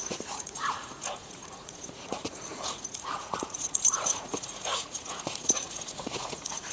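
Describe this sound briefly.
Dogs playing rough, with short yips and whines and many quick, sharp noises scattered throughout.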